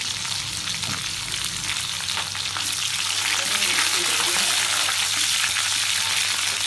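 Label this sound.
frying oil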